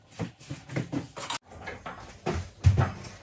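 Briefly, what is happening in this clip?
Irregular knocks and clunks of things being handled and set down while a room is tidied and rearranged.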